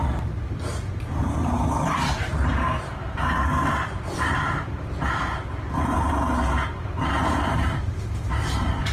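English bulldog snoring in its sleep, a rough, rumbling snore about once a second, with one louder snort a little under two seconds in.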